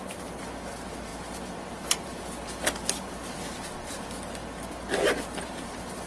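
Handling and zipping a small nylon pouch on a backpack: fabric rustle with a few sharp clicks a little after two seconds and around three seconds, and a short zipper rasp about five seconds in.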